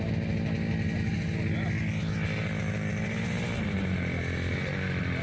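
Vintage snowmobile's two-stroke engine running steadily close by, its pitch dipping and then settling about three and a half seconds in.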